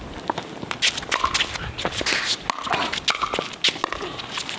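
Pickleball rally: a quick series of sharp pocks from paddles striking the plastic ball and the ball bouncing on the hard court, with players' footsteps shuffling between shots.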